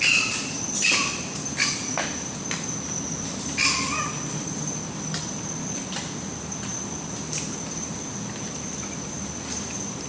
Cremorne, NSW, Australia - Hunt's Lookout Bats at Midnight
Bats making a racket in a small reserve in a residential area of Cremorne..the percussive sounds are their droppings/fruit etc falling to the ground from the treetops... DPA 4060 pair into Earthling Designs (custom) preamps, Zoom H6.. slight EQ roll off to remove some city rumble
Cremorne Point NSW, Australia, January 2017